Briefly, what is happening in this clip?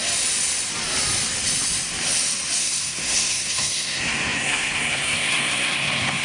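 Miniature steam tank locomotive moving off, hissing steam from its cylinder drain cocks in pulses.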